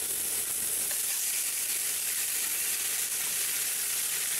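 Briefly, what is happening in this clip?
Spice-rubbed tilapia fillets frying in smoking-hot lard in a cast iron skillet, giving a steady, even sizzle.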